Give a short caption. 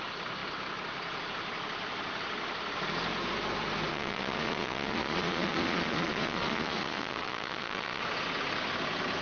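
Caterpillar diesel engine of an American diesel-pusher motorhome running, heard at its open rear engine bay, a sound likened to a D6 bulldozer.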